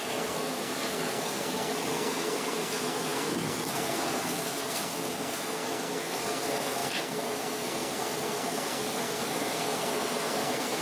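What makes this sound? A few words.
kitchen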